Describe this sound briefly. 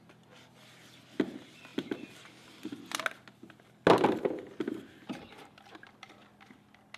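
Plastic drain pipe pieces and fittings being handled, knocked together and set down on a plywood subfloor: scattered knocks and clicks.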